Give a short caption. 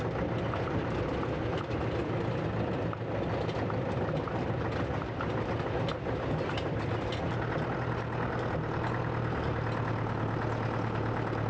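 Gardner 4LK four-cylinder diesel engine in a Land Rover Series IIA running steadily as the vehicle is driven.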